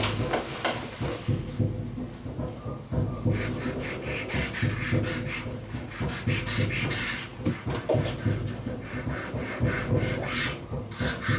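Pen nib scratching and rubbing over the paper of a drawing board in irregular strokes while an ink sketch is started. A low steady tone comes in near the end.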